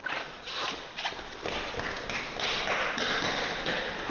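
Running footsteps on a hard floor: a series of thuds and taps, about two to three a second.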